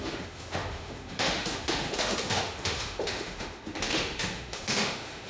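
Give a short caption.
Cardboard panels scraping and rustling as they are pushed together into their slots.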